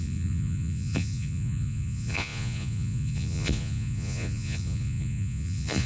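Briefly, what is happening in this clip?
Machete chopping into a dead tree trunk: a faint first strike.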